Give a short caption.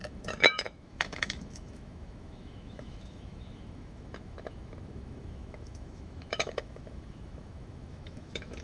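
Metal parts of a dismantled ECM condenser fan motor and hand tools being handled, giving scattered metallic clinks and taps.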